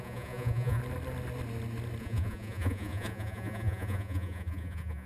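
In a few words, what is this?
boat engine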